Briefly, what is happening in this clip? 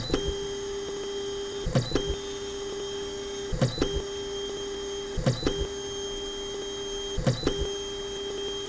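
3D printer stepper motors whining steadily as the print head travels.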